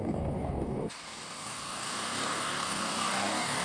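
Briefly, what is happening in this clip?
Engine and propeller of a radio-controlled Fieseler Fi 156 Storch scale model in flight. Two long stretches of loud, rough wind-buffeted engine noise come from a camera riding on the model. They alternate with the model heard from the ground as a steadier drone whose pitch rises and falls as it passes. The sound changes abruptly at each cut.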